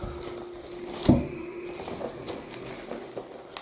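Plastic shrink wrap being peeled and torn off a cardboard box, crinkling and crackling irregularly, with a few sharper snaps.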